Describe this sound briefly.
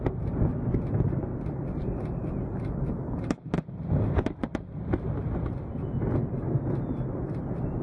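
Aerial fireworks shells bursting overhead in a continuous deep rumble of booms.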